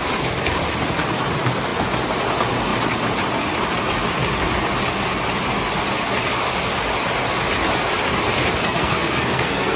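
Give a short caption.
Vintage toy trains running on metal track: a steady whirring rattle of wheels on the rails and the locomotive motors.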